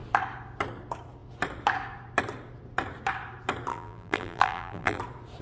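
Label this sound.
table tennis ball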